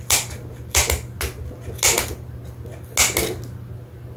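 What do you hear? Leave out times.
Kitchen shears snipping through thick layers of yarn wound on a pom-pom maker.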